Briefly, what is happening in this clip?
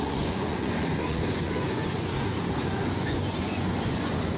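Road traffic running past: a steady, loud rumble of engines and tyres.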